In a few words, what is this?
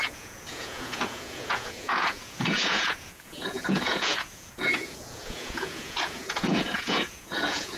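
movement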